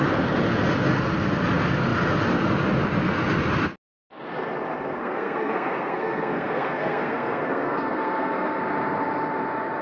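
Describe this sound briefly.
Steady roar of fire and gas blowing out of the top of a blast furnace, a jet-like rush of noise. The uploader thinks a sudden slip in the furnace may have caused the eruption.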